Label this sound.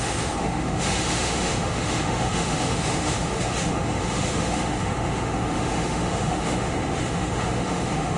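machine hum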